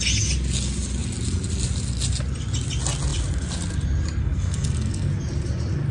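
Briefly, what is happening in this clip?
Yellow plastic bag crinkling and rustling in short irregular crackles as a hand reaches into it, over a steady low rumble.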